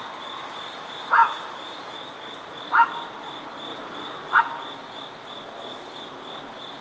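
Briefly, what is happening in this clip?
Crickets trilling steadily at a high pitch, with a dog barking over it.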